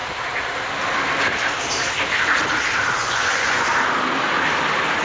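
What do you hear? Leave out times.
Go-kart running at racing speed, heard from a camera on the kart: a steady rushing drone of motor, tyres and air.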